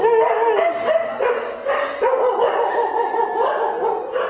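A chorus of rescued stray dogs giving overlapping, wavering cries and whines, with short barks mixed in.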